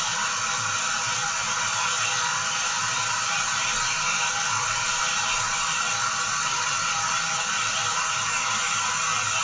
Sound effects > Objects / House appliances
WATRPlmb-Samsung Galaxy Smartphone, CU Toilet Flush, Air Tank Fill 01 Nicholas Judy TDC
A toilet flushing.
air-tank, fill